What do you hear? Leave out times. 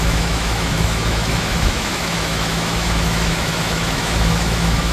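Steady rainfall, an even hiss with no distinct drops standing out, over a constant low rumble.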